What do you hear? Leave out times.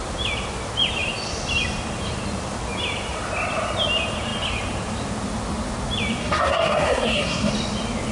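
Wild turkey gobbling.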